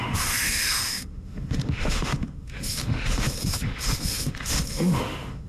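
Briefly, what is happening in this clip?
Fishing gear handled on a kayak: a run of irregular clicks, rattles and knocks.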